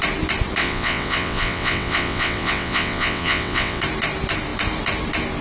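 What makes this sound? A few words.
intraoral scanner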